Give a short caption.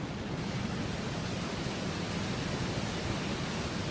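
Swollen river in flood rushing over a weir, a steady wash of churning white water.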